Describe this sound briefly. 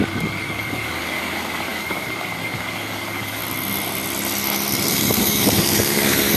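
Terex 860 backhoe loader's diesel engine running and revving as the machine drives and works its loader bucket in gravel, the engine note rising and falling with a steady high whine over it.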